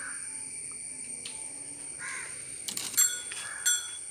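Crows cawing outdoors: several short harsh caws, the loudest coming in the last second or two.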